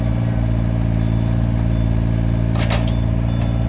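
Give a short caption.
Yanmar ViO17 mini excavator's 14.5 hp diesel engine running steadily while the boom, arm and bucket are worked, with a few sharp clicks and knocks from the machine now and then.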